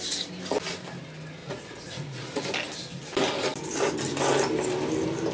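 Steel plastering trowel scraping and smoothing wet cement mortar on a countertop, in repeated strokes, louder again from about three seconds in.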